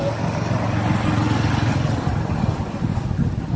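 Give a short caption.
Roadside sound: men's voices talking indistinctly over traffic.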